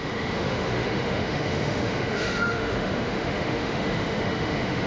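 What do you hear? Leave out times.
SNCB Desiro electric multiple unit running through on the rails.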